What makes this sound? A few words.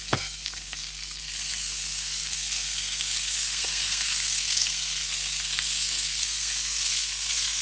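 frying food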